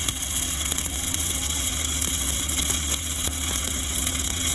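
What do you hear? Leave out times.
Stick (SMAW) arc welding with a 7018 low-hydrogen rod: the arc crackles and sizzles steadily as the bead is run, over a low steady hum.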